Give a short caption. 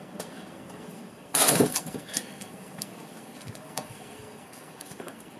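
Handling noise from a folded electric scooter.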